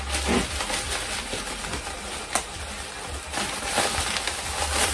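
Paper wrapping rustling and crinkling in irregular bursts as an item is unwrapped by hand, with a single sharp click about two and a half seconds in.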